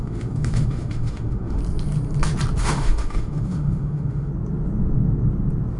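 Foil wrapper of a trading-card pack crinkling and crackling as hands open it and handle the cards, in irregular bursts that are loudest about two to three seconds in, with a sharp click near the end.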